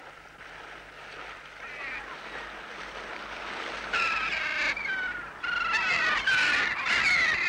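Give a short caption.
Gulls calling: harsh, repeated cries in two bouts.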